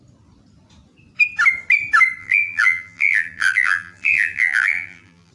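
Yellow-vented bulbul singing: about a second in, a quick run of about a dozen short chirping notes, each dropping in pitch, lasting about four seconds.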